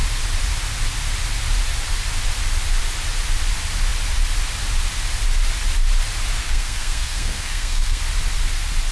Ave. (Pioneer Building), Seattle, WA, USA - Between Stories (Underground Tour 5)
Amidst old elevator parts, within the lower level of the Pioneer Building. Footsteps, eventually skateboard, heard from ceiling/sidewalk above. "Bill Speidel's Underground Tour" with tour guide Patti A. Stereo mic (Audio-Technica, AT-822), recorded via Sony MD (MZ-NF810).
12 November 2014, 11:52